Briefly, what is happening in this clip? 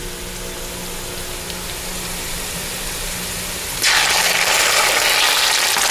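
Sliced onions and whole spices sizzling in hot cooking oil in a steel karahi.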